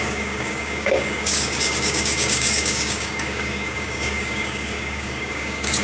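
Kitchen handling noises as things are moved about around an open mixer-grinder jar: a couple of short knocks, the louder one under a second in, then a stretch of rubbing and scraping, and a brief rustle near the end, over a steady low hum.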